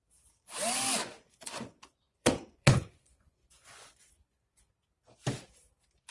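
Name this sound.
cordless drill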